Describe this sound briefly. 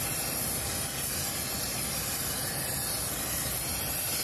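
Gas preheating torch burning with a steady hiss, its flame blowing into the sealed thermite weld mold to heat the rail ends before the weld is poured.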